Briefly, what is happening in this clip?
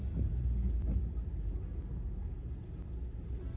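Off-road vehicle's engine and drivetrain rumbling, heard from inside the cab as it crawls a rough, muddy trail, with rattles and knocks from the jolting cab.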